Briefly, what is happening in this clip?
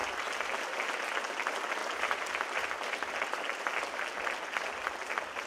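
Audience applauding, many hands clapping at once.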